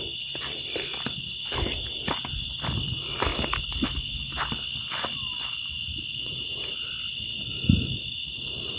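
Crickets trilling steadily in a high, continuous chorus, with faint scuffs and knocks of footsteps and handling on gravel and a soft thump near the end.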